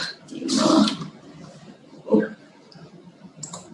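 A person sighing into a computer microphone, a breath in and then a longer breath out, followed a little after two seconds by a brief low sound and, near the end, a couple of light clicks of a computer mouse.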